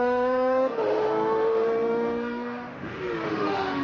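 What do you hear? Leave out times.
BMW Z4 GT3 race car's V8 engine at full throttle, pitch climbing through several quick upshifts.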